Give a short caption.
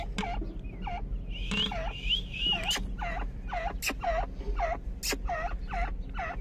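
Grey francolins calling.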